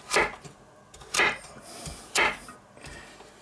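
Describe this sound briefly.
Chef's knife chopping Hokkaido pumpkin into cubes on a thick wooden cutting board.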